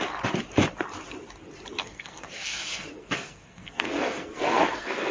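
Close rubbing and scraping noises with a few sharp clicks, from a dog mouthing a plush toy and a hand rubbing at its muzzle.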